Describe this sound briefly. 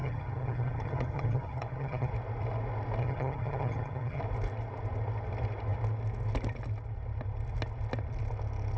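Bicycle riding noise heard through a handlebar-mounted GoPro housing: a steady low rumble of tyres on the wet path, with frequent sharp knocks and rattles as the wheels roll over bumps and wooden boardwalk planks.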